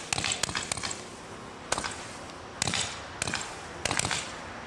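Consumer aerial firework barrage firing: about eight sharp, irregularly spaced reports with short echoes, the last two close together about four seconds in.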